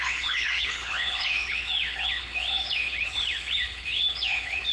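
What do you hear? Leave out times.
A chorus of birds calling and chirping, many voices overlapping.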